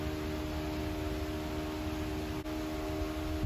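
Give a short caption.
Steady mechanical hum with a hiss, like a fan or motor running, holding a constant level.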